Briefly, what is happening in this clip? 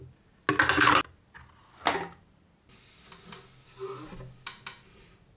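Over-and-under shotgun being assembled by hand.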